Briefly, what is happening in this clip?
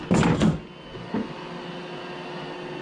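iRobot j7 robot vacuum running with a steady motor hum and a constant tone.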